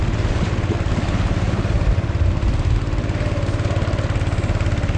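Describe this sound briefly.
A small boat's engine running steadily under way, with a rush of wind and water over it.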